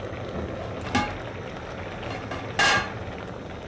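Aluminium pot lid knocking against the pot and utensils as it is lifted off and set aside: a short metallic knock a little over a second in and a louder ringing clang near three seconds. A steady hiss of boiling macaroni water runs underneath.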